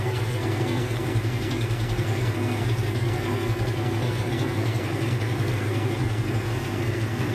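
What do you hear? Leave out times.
GMC CCKW truck's 270 cu in straight-six petrol engine idling steadily, running on 98-octane unleaded (SP98).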